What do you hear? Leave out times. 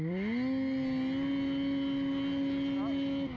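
Ski-Doo 850 two-stroke snowmobile engine revving.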